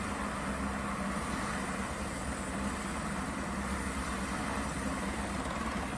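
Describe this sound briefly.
Helicopter on the ground with its turbine engine and rotor running steadily at idle, a constant whine over a low rotor hum.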